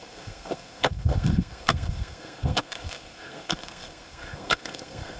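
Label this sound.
hoe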